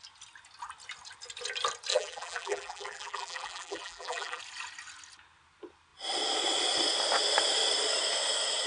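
Water poured from a plastic gallon jug into a saucepan, splashing unevenly for about five seconds. After a short pause, a loud, steady hiss with a faint whine starts and runs on.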